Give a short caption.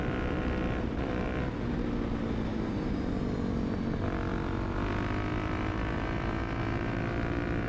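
Suzuki DR-Z400SM single-cylinder four-stroke through an FMF PowerCore 4 exhaust, ridden on the road and accelerating hard.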